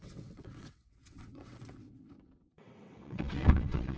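Handling noise of someone moving about inside a kei van: rustling and soft knocks, louder about three and a half seconds in, with a low thump.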